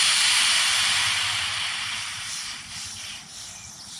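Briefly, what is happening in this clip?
Hot cast aluminium quenched in a bucket of water.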